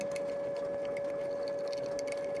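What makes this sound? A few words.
whine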